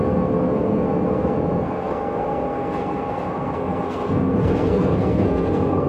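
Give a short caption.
Cabin noise of a 2010 MAN Lion's Classic CNG city bus on the move: engine and drivetrain running with several steady whining tones that fade in and out, which the uploader puts down to the differential, over a constant road and body noise. The uploader also points to noisy, rattling interior parts.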